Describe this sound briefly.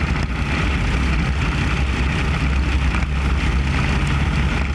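A Mini Cup race car's engine running hard at racing speed, with its sound taken in through a hood-mounted camera.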